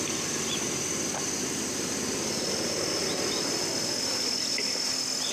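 Insects chirring steadily at a high pitch from the surrounding trees, over a faint outdoor hush.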